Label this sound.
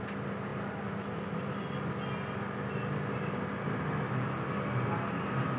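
background hum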